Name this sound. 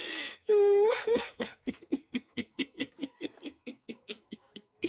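laughter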